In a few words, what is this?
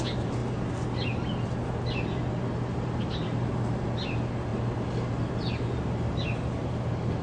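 bird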